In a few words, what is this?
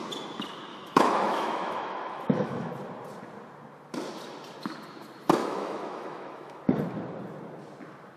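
tennis ball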